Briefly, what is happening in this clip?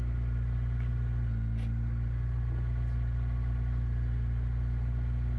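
2002 Acura RSX Type S's 2.0-litre four-cylinder running steadily through a Borla cat-back exhaust.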